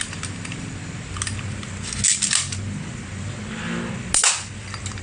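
Light mechanical clicks from a spring-type airsoft Beretta 92-style pistol being handled, with a cluster of clicks a little past two seconds in. A sharp double click about four and a half seconds in is the loudest.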